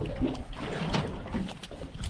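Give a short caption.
Water lapping and sloshing against the hull of a small boat, with scattered knocks and rustles of dive gear being handled on deck.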